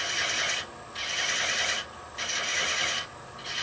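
A 16 teeth-per-inch hand thread-chasing tool scraping against wood spinning on a lathe, in four short passes of about a second each with brief breaks between them, over the low hum of the lathe. These are the first light cuts that start the threads.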